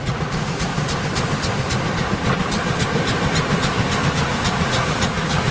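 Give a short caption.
DR class 52 steam locomotive 52 8154-8, a two-cylinder 2-10-0, hauling a passenger train past.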